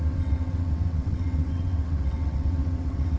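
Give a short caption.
Amtrak passenger train rolling slowly into the station behind its diesel locomotive and easing to a stop: a steady, loud low rumble of the engine and of the cars' wheels on the rails, with faint steady tones above it.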